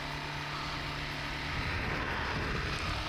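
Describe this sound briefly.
1989 Yamaha Moto 4 250 ATV's single-cylinder four-stroke engine running steadily under way, a low steady hum.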